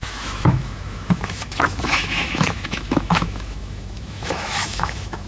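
Hardcover book being handled and opened: a few light knocks and taps of the cover against the table, with soft rustling of the pages.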